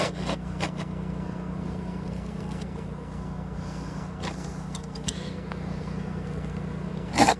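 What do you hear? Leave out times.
Asphalt roofing shingle being handled and scraped on the roof deck, with a few short knocks.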